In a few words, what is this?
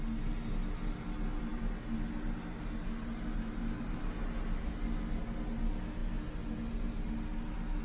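drone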